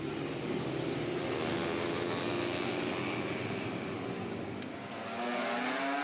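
Street traffic: a motor vehicle's engine running past, growing louder toward the end as it comes close.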